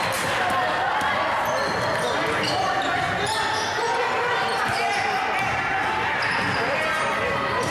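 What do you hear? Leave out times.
Indoor basketball game: a ball bouncing on the hardwood court and a few short high squeaks typical of sneakers on a gym floor, under a steady hubbub of voices from players and spectators, echoing in the large hall.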